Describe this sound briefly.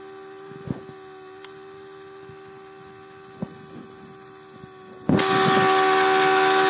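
Air-driven pipe bevelling machine running and cutting a bevel on a steel pipe end, a steady whine over air hiss.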